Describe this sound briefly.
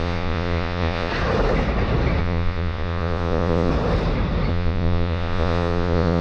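A fast freight train rushing past on the near track.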